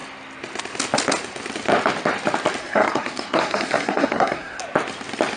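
Paintball markers firing rapid strings of shots, in several bursts with short pauses between.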